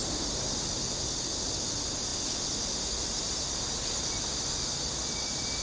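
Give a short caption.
Steady road-traffic noise from cars and buses on a city street.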